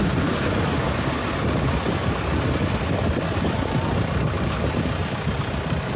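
Wind buffeting the microphone of a handheld camera carried on foot: a steady, gusty low rumble with no clear pitch.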